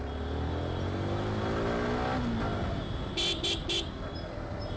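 Motorcycle engine accelerating, its pitch rising for about two and a half seconds and then falling away, followed by three short vehicle horn beeps.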